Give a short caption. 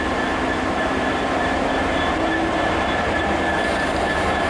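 Freightliner Class 66 diesel locomotive with its two-stroke EMD V12 engine running as it hauls a freight train past, growing slightly louder as it comes closer, with a steady high whine over the engine and wheel noise.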